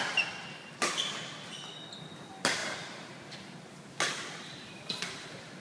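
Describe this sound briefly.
Badminton rally.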